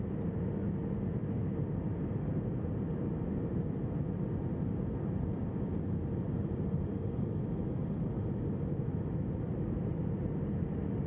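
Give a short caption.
Airbus A321 cabin noise heard from a window seat over the wing while descending on approach: a steady rush of airflow with the engines' drone.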